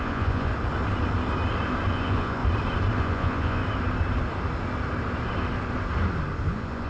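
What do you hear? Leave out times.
Jet ski engine running steadily at speed, its pitch dipping briefly a few times as the throttle eases, over heavy wind buffeting and rushing water.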